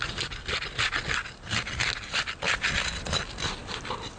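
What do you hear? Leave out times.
Steel flat bar scraping and prying under brittle asphalt shingle tabs to work the roofing nails loose, with quick crackling, scratching strokes.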